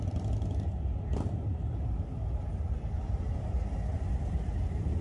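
Harley-Davidson touring motorcycles' V-twin engines running at low speed as they ride slowly past, a steady, deep, loud engine sound.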